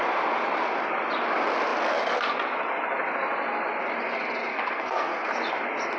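Steady city street traffic noise, a wash of passing cars, with a couple of short sharp clicks about two and a half and five seconds in.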